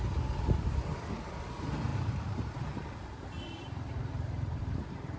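Road vehicle noise: an uneven low rumble of a moving vehicle or passing traffic.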